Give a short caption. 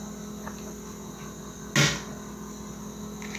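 Handling noise: a few sharp clicks and light knocks.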